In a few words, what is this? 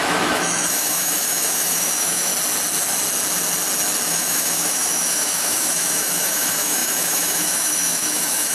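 laser welder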